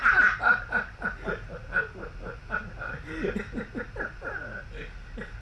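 A man laughing hard in a fast run of ha-ha bursts, loudest about half a second in, then trailing off and stopping near the end.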